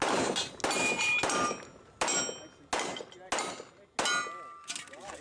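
A string of seven semi-automatic pistol shots, about two-thirds of a second apart; the last comes a little over three and a half seconds in. Several shots are followed by a brief ringing tone.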